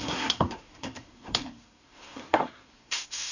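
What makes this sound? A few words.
aerosol spray can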